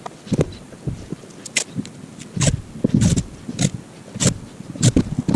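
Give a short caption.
Irregular handling clicks, knocks and scrapes of hands working a rubber-and-metal engine mount, winding loom tape around it and fitting a Jubilee hose clip over the tape.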